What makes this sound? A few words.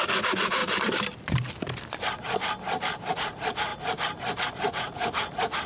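hand saw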